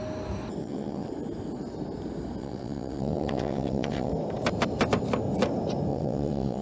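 Small cleaver-style kitchen knife chopping cucumber on a plastic cutting board: short runs of quick knife taps, a couple about three and a half seconds in, then a run of about five and another near the end, over a steady low rushing noise.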